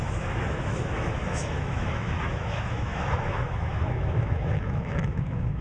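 Steady rumble of aircraft engines from planes on the airfield, mixed with heavy wind buffeting the microphone.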